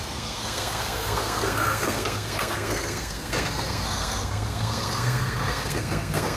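1/10-scale electric RC rally cars running on a dirt track, their motors whining up and down over a noisy scrabble of tyres. A few sharp clicks break in, and a steady low hum runs underneath.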